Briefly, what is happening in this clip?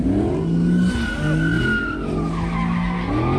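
Dodge Charger spinning donuts: the engine revs up and down again and again.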